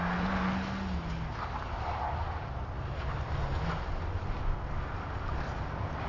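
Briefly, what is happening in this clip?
Small hatchback's engine revving hard through a cone course, its pitch climbing and dropping as the driver accelerates and lifts for the bends.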